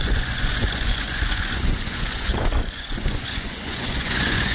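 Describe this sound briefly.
HSP RC buggy's motor and drivetrain whining as it drives fast on asphalt, the pitch rising again and again as it accelerates, with tyre and road rumble heard through the car-mounted microphone.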